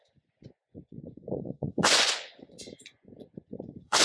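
Kel-Tec CMR-30 semi-automatic rifle in .22 WMR firing two single shots about two seconds apart, the second near the end.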